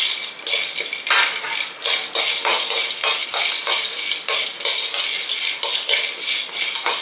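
A metal ladle scraping and clinking against a metal kadai while whole spices are stirred in dry-roasting: cinnamon sticks, star anise and cloves rattle across the bare pan in quick, irregular strokes.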